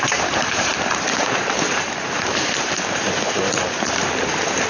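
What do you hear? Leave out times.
Soldiers moving on foot through grass and ferns: gear and vegetation rustling, many sharp clicks and snaps scattered throughout, and low voices.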